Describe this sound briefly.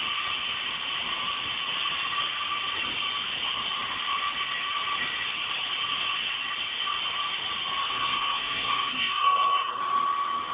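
Syma S022 twin-rotor toy RC helicopter hovering low, its battery-powered electric motors giving a steady high whine over rotor hiss.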